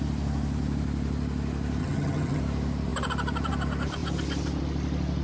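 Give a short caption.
Engine of a small wooden passenger boat running steadily under way, a low, even drone, with water rushing along the hull.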